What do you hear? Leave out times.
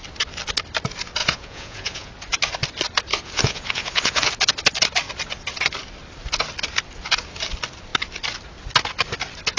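A long-handled digging tool chopping and scraping into stony soil at the bottom of a small hole, an irregular run of sharp knocks and scrapes. The ground is hard and full of bits of rock.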